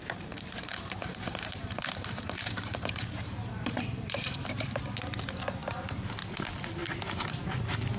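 Irregular clicks, crackles and scrapes of a cooked horseshoe crab being handled and picked apart inside its shell with a thin stick.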